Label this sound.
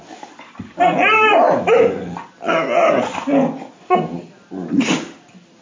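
dog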